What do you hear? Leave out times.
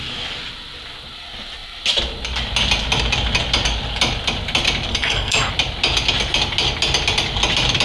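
Metal lathe running at low spindle speed with a steady gear-and-motor hum while a tap is started into a freshly drilled hole.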